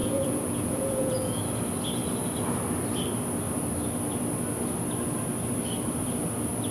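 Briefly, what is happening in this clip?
Insects drone steadily at a high pitch while birds call.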